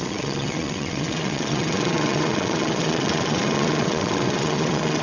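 Outboard motor running steadily with a low hum, pushing a fishing boat at about 6 miles an hour.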